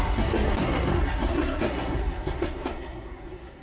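The backing track's closing fade-out: a rhythmic percussion pattern of regular hits that grows steadily quieter and then cuts off at the end.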